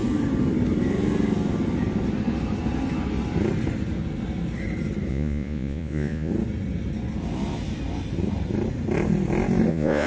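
Motorcycle and car engines running in a crowded street caravan, with engines revving up and down near the end.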